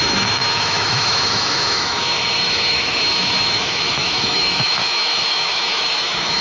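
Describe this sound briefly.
Bee vacuum running steadily as its hose sucks honey bees off a swarm on a window's roller shutter: a constant rush of air with a steady high whine.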